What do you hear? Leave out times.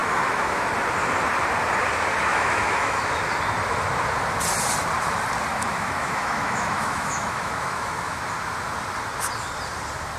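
Steady outdoor background hiss with a few faint, short, high-pitched bird chirps.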